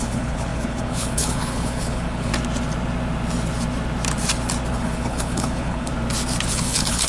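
Trading cards being handled and sorted on a table: scattered soft ticks and rustles, more of them near the end, over a steady low hum.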